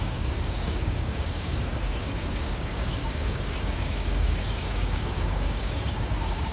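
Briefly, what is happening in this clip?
Steady, high-pitched drone of a daytime insect chorus in scrub forest, unbroken.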